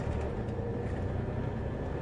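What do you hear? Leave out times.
Scania OmniCity bus in motion, heard from inside the cabin: a steady engine and road rumble with a constant high whine over it, and scattered clicks and rattles from the interior.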